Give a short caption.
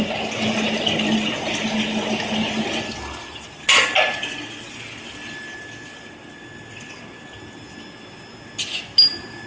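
Induction hardening machine working a small steel shaft.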